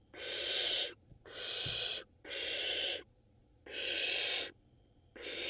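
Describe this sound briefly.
Barn owl nestlings giving their long, rasping hiss begging calls, the 'snoring' of hungry owlets.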